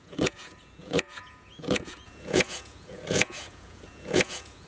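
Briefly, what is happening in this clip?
Kitchen knife chopping small red onions and green chillies on a wooden cutting board.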